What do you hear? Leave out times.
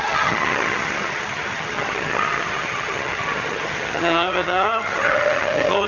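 Water rushing steadily through an indoor pool's current channel, with the echoing, overlapping voices and shouts of swimmers around the pool hall.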